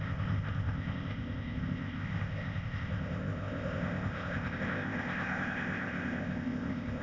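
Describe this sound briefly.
Superstox stock car engine heard from on board during a race, its note rising and falling with the throttle.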